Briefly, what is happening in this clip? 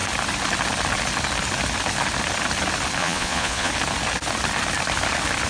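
Light rain falling steadily on reeds and grass, a soft even hiss.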